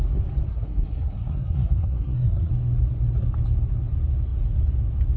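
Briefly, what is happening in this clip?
Steady low rumble of a pickup truck's engine and tyres heard from inside the cab while driving on a snowy road.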